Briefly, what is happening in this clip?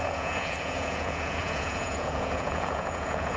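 Mil Mi-2 helicopter flying a low pass: its twin turboshaft engines give a steady turbine whine over the fast, low beat of the main rotor.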